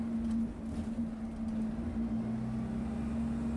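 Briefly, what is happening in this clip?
Dennis Dart bus's diesel engine and Allison automatic gearbox heard from inside the saloon while the bus drives: a steady drone that changes pitch several times.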